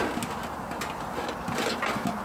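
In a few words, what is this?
folding oven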